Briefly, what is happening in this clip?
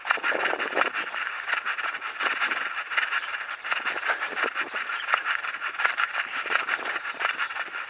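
A runner's footfalls on an asphalt road, picked up by a head-worn action camera that jostles with each stride, giving a constant rustling hiss and a quick, uneven run of thuds and knocks.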